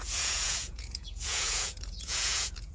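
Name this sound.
spray bottle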